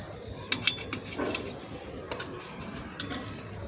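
A screwdriver tip scraping marks onto brick through the holes of a steel dish-mount bracket, with the metal bracket clicking and knocking lightly against the wall; a few sharp clicks come about a second in.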